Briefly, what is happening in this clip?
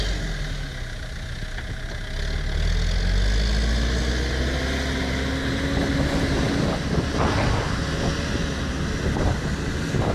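New Holland B95 backhoe loader's diesel engine working as the front bucket pushes dirt, its pitch rising and falling several times with the throttle.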